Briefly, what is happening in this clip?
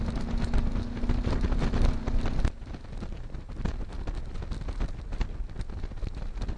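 Open buggy driving, its engine running under heavy wind buffeting on the microphone.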